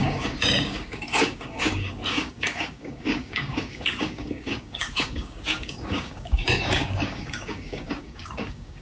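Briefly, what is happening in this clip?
A person eating Cap'n Crunch's Crunch Berries cereal in milk: crunchy chewing mixed with a metal spoon scraping and clicking in a glass bowl, in many short irregular sounds.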